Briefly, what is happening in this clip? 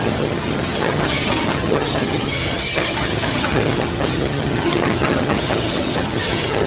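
Freight train cars rolling past, their steel wheels clicking over the rail joints again and again over a continuous rumble.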